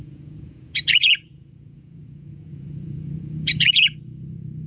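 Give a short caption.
Sooty-headed bulbul calling.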